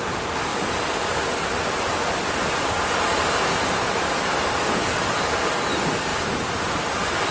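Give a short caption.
Steady rush of sea water and wind heard from the deck of a moving ferry, with wind noise on the microphone.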